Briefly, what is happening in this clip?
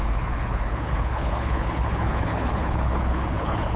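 Steady engine hum mixed with road traffic noise, swelling and easing a little.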